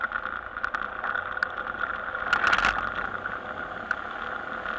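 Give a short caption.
A vehicle running steadily along a rough, narrow road, with scattered clicks and knocks as it goes over bumps.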